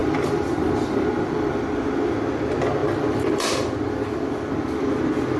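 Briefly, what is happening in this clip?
A steady mechanical hum.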